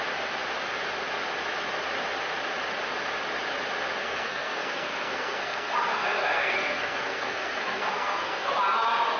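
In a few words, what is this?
machine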